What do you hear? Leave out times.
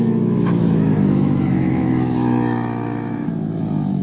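Motorcycle engine revving and changing pitch as the bike is ridden through a bend.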